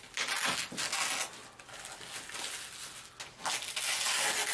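Crinkling and rustling of plastic wrapping as tools are unwrapped in a zippered tool case, in two spells: a short one about half a second in and a longer, louder one near the end.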